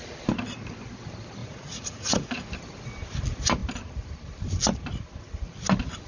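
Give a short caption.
Cleaver slicing a peeled bamboo shoot into rounds on a wooden chopping block.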